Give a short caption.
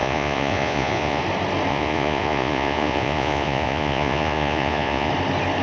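A Massey Ferguson tractor's diesel engine working steadily under load, driving a wheat thresher as wheat sheaves are fed into it. Loud, even machine noise with a fast, regular pulse throughout.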